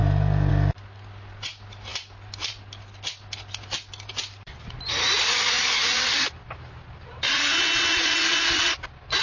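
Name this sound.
drill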